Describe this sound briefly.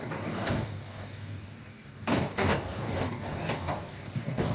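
Wood chipper breaking up wood.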